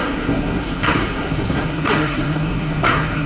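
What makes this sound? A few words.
clock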